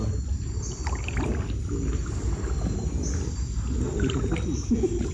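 Kayak paddle strokes dipping and splashing in calm water, irregular and unhurried, with one slightly louder splash near the end.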